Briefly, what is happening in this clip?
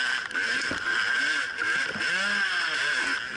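Two-stroke enduro dirt bike engine heard up close from a camera mounted on the bike, its pitch rising and falling as the throttle is worked over the trail. A steady high whine sits over it throughout.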